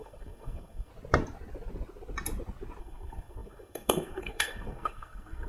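Light, scattered clicks and taps from a PC power supply's circuit board and sheet-metal case being handled during reassembly, with a handful of separate clicks and a quick cluster of them near the end.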